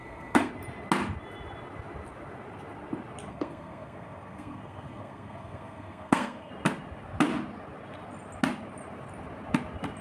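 Hands pressing and patting play dough on an upturned plastic plate, giving about a dozen light, irregular knocks and taps.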